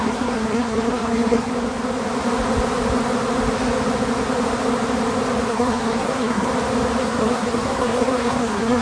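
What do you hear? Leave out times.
A honeybee swarm in flight: the steady, dense hum of many bees' wings, a drone that holds an even pitch.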